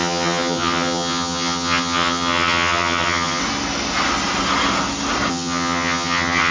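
Gravity-feed airbrush spraying paint with a hiss that swells and eases every fraction of a second as the trigger is worked, over a steady rush of air.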